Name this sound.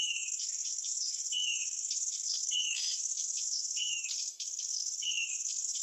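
insects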